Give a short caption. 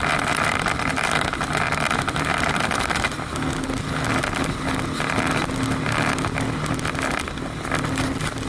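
Speedboat engines running at high speed, with water rushing along the hull.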